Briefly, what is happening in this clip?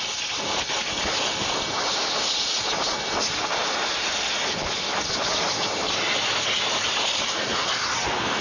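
High-pressure water jet from a pressure-washer spray gun hitting a motorcycle: a steady hiss that shifts a little as the jet moves over the wheels, engine and bodywork.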